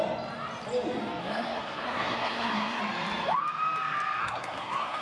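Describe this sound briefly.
A basketball bouncing on a hardwood gym floor as players dribble it, with the many voices of a crowd talking and calling out throughout.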